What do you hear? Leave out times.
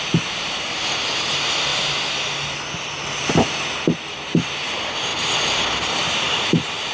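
Butane pencil torch hissing steadily as it melts polyethylene welding rod into a kayak hull, with about a dozen short, low pops coming in small runs.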